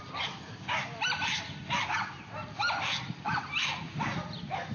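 Puppy giving a string of short, high yips and barks, about one a second.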